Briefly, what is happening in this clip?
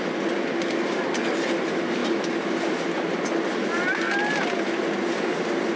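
Steady cabin noise of a Boeing 767-300 taxiing slowly to the gate with its engines at idle, a constant hum under a broad rush.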